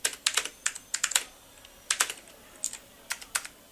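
Computer keyboard typing: quick runs of key clicks in a few short bursts, with brief pauses between them.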